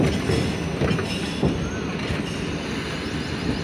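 Passenger coaches rolling past close by, with a steady low rumble of wheels on rail. Several sharp knocks in the first two seconds, then steadier running.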